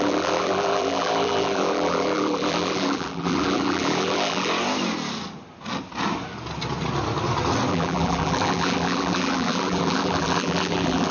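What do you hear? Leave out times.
Rock bouncer race buggy's engine revving hard at full throttle.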